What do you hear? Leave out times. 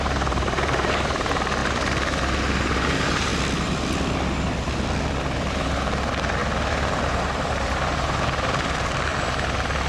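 Airbus AS355 twin-turbine helicopter hovering low: a steady main-rotor beat and turbine noise, loud and continuous, swelling a little now and then.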